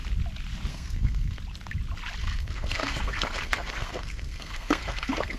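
Water lapping and dripping around a small boat with rain falling on the water: many small patters and splashes over a low rumble.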